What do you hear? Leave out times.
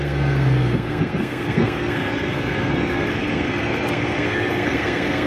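Car engine and road noise heard from inside the cabin while driving, a steady hum.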